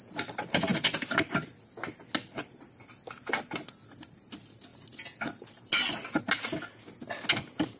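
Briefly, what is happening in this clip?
Milwaukee Fuel cordless impact tool running out the rear suspension strut rod bolts in several bursts.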